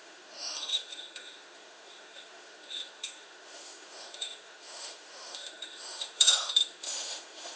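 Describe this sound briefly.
Handling noise from hands-on work with small parts: scattered light clicks and taps.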